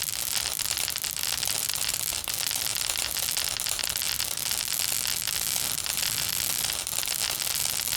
Sound effects > Natural elements and explosions
custom zapping continuous electricity arcing sounds 10022025
continuous electricity zapping spark sounds inspired by tmnt 2012 and randy cunningham 9th grade ninja. can be used for robots already been stabbed or decapitated.
arc, cracking, electrical, electricity, heat, hot, ion, power, sci-fi, sizzle, sparkling, TMNT, welder, zapping